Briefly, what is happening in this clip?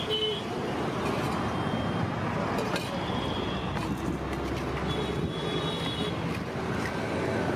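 Steady hum of traffic on a busy city road, with short horn toots now and then and a few light clinks of steel serving ware.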